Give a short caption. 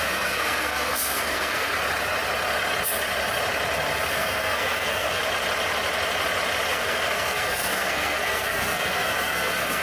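Semi-truck's diesel engine running at crawling speed close by.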